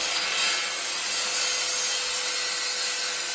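Guild 1400 W 185 mm circular saw cutting through hardwood plywood: a steady, even rush of blade through wood with one constant tone under it.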